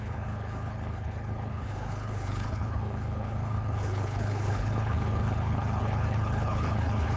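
Ride-on lawn mower's engine running steadily as it drives across the lawn, its note holding even and growing somewhat louder toward the end.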